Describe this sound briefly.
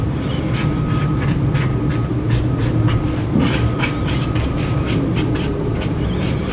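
A felt-tip marker drawing on paper: faint, short scratchy strokes in quick runs as lines are sketched in.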